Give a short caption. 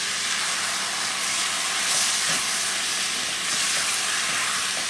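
Tomato sauce sizzling in a hot skillet on browned sausage, onion and garlic as it is poured in and stirred with a spatula.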